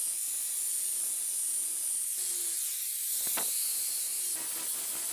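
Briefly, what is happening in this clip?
Angle grinder's abrasive disc grinding the steel blade of a butcher's cleaver: a steady, loud high hiss of disc on metal over the motor's faint hum, which wavers in pitch as the disc is pressed into the work.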